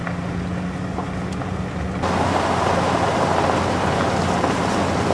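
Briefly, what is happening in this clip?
Truck driving on a dirt and gravel road: a steady engine hum with road noise, heard first from inside the cab.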